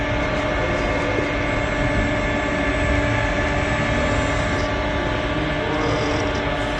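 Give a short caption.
ABB YuMi single-arm collaborative robot running its program, its joint motors whining faintly and gliding up and down in pitch as the arm moves, over a steady hum with several fixed tones.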